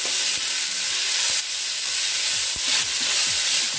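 Shredded cabbage and ginger-garlic paste sizzling in hot oil in a metal kadhai, with a spatula scraping and knocking against the pan again and again as it is stir-fried.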